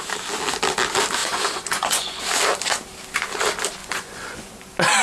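Rustling, crinkling and scuffing as a Riddell Speed football helmet is pulled down over the head, its padding rubbing along a knit beanie. A sudden louder sound comes near the end.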